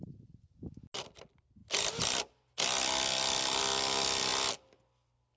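A handheld power tool fastening bolts in timber framing, run in short bursts, then steadily for about two seconds, then in one more short burst near the end.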